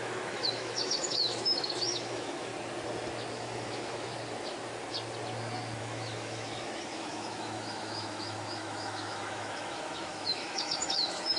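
Outdoor ambience: small birds chirping in short high bursts about half a second in and again near the end, over a steady low hum that fades out near the end.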